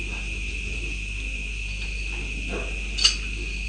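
Steady high-pitched chirring of insects, with a low hum beneath. A single sharp click comes about three seconds in.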